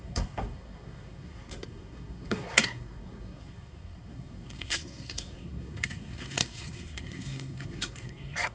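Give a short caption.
Ice cubes being pushed loose from a silicone ice tray and dropped into a glass mug: a run of sharp cracks, crunches and knocks scattered irregularly.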